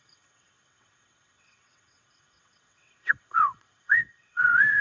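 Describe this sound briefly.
A person whistling close by in imitation of a bird call.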